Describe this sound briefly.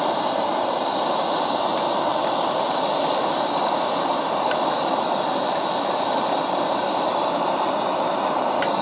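Metal coffee gear clinking and tapping against a stainless steel mug several times.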